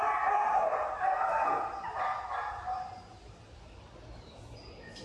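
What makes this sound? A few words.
dog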